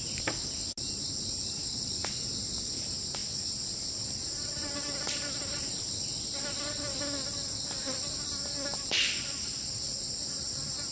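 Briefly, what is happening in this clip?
Steady, high-pitched insect chorus.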